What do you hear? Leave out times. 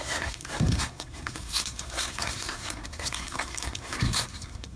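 Blue tape being peeled off faux-leather straps and balled up: a continuous crackling, tearing noise.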